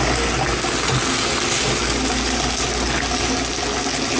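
Seafood sauce with octopus pieces simmering in a frying pan, a steady bubbling sizzle, as a wooden spoon stirs the pieces in. One light knock about three seconds in.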